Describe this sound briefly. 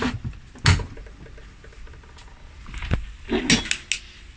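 Mantle clock's hinged glass bezel and wooden case being handled, giving irregular sharp clicks and knocks.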